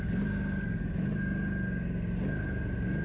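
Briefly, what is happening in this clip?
Quad bike (ATV) engine running under changing throttle while riding off-road, with a steady high-pitched whine that drops out a couple of times.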